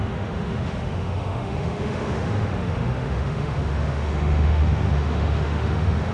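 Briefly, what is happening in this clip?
Street traffic with a city transit bus's engine running at low speed as it inches along in stop-and-go traffic, and cars passing close by. A steady low hum under a constant road noise.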